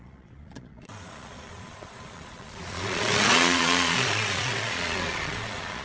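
A car driving past: engine and tyre noise that swells to a peak about three and a half seconds in, the engine pitch rising and then falling as it goes by, then fades away.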